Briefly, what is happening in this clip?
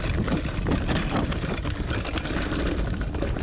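Hardtail mountain bike rolling down a dirt singletrack: a constant rumble of tyres on the ground with dense rattling and clicking from the bike over the bumps.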